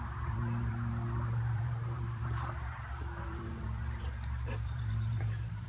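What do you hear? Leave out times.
Outdoor garden ambience: several brief bursts of high-pitched chirping and rapid trills, over a steady low hum.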